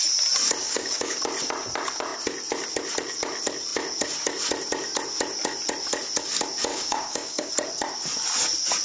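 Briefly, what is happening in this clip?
Bare hands kneading and squeezing raw meat with marinade in an aluminium pot.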